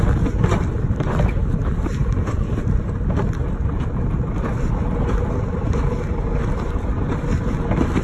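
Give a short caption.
Steady rumbling rush of a bobsled coaster car running down its rail track, with a few sharp clacks along the way.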